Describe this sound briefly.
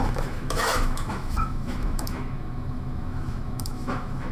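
Foil wrappers of Upper Deck hockey card packs torn open and crinkled by hand, with cards rustling.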